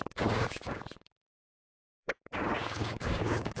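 Heavily distorted, effects-processed logo audio: loud, scratchy, stuttering noise chopped into many short pieces. It cuts out to silence about a second in, a single short click sounds just after two seconds, and the choppy noise starts again soon after.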